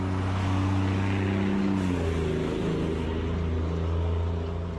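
A motor vehicle's engine runs close by on the street, and its pitch shifts about two seconds in.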